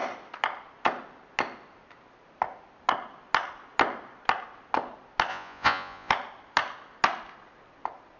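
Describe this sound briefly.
Hatchet hewing a wooden spoon blank on a chopping stump.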